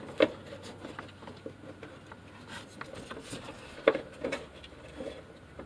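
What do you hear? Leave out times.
Light clicks, taps and rubbing of a socket extension and nut against the metal studs and firewall while fumbling to start a clutch master cylinder's mounting nut by feel.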